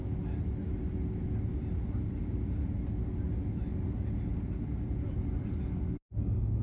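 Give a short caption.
Boeing 767 cabin noise while taxiing: the steady rumble of its jet engines at low thrust, with a held hum, heard from inside the cabin.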